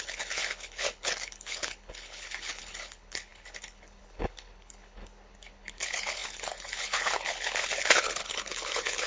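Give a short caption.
Crinkly packaging rustling and crackling as hoop earrings are unwrapped.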